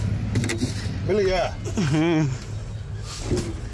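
A vehicle engine runs with a steady low rumble that fades after about two and a half seconds. A couple of sharp metal clicks come about half a second in as the truck's cab door is opened. In the middle there are two short voice-like calls with a wavering pitch.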